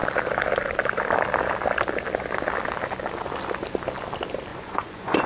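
Tea poured in a thin stream from a metal teapot into a small glass, splashing steadily for about three seconds and then tapering off, followed by two sharp clicks near the end.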